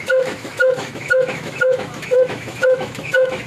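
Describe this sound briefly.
An old 22 HP black diesel engine and the mustard oil expeller it drives, running steadily together.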